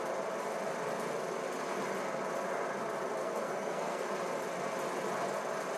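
Ukraina-5 16 mm film projector running, its film-transport mechanism making a steady, fast mechanical clatter.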